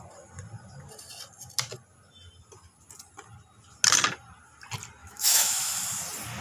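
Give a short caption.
Handheld gas soldering torch burning with a steady hiss as it heats a jewellery piece for soldering.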